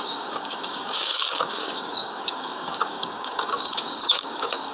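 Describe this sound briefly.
Blue tits and great tits pecking at a peanut-filled mesh feeder: irregular sharp taps and clicks of beaks and claws on the net.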